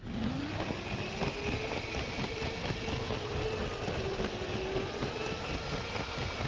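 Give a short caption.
Lego 9V train motor running as the train rolls along its track.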